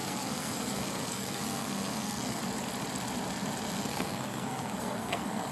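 Samosas shallow-frying in oil in a nonstick pan: a steady soft sizzle with a few faint small pops, over a low steady hum.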